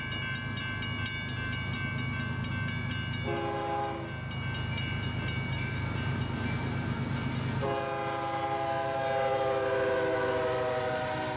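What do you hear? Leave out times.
Grain hopper cars rolling past with a steady rumble and the clickety-clack of wheels over the rail, with a steady high whine above it. A diesel locomotive horn ahead of the train sounds the grade-crossing signal.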